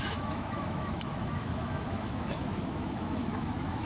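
Steady low rumble of road traffic with a few faint clicks.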